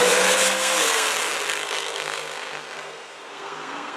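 Two Top Dragster race engines at full throttle as the cars launch and run down the drag strip. The engine note steps down about half a second in and fades as they pull away, then rises again near the end.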